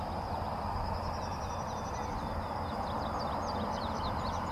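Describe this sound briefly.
Open-field outdoor ambience: many quick high chirps from small birds throughout, over a thin steady high whine and a low rumble of wind on the microphone.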